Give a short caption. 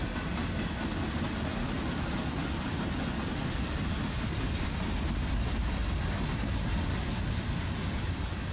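Freight cars of a mixed freight train rolling past.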